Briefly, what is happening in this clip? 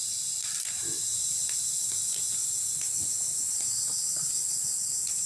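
Steady high-pitched chirring of insects such as crickets, with irregular sharp snaps and clicks as fern shoots are handled and broken by hand.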